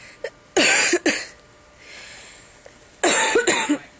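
A person coughing close to the microphone: two bouts about two seconds apart, each of two quick coughs.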